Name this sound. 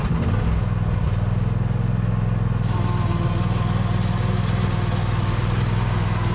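lawn tractor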